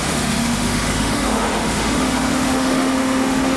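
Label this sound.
aircraft engine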